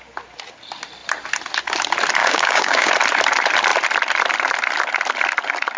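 Outdoor crowd applauding: a few scattered claps at first, swelling into full, dense applause about one and a half seconds in and easing slightly near the end.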